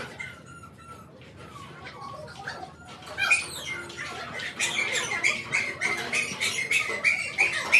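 Wood glue squirting and sputtering from a plastic squeeze bottle: rapid squeaky chirps that grow louder and denser about halfway through.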